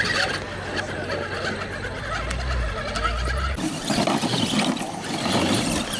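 Small electric RC crawler truck climbing a steep rocky trail, its motor and gearbox whining with a wavering pitch as the tyres scrabble on loose dirt and stone. About three and a half seconds in, the sound changes to sharper clicks and knocks of tyres and chassis over rocks.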